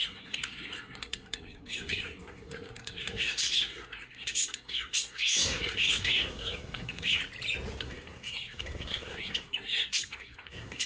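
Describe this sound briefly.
A small flock of budgerigars chattering, chirping and squawking without pause.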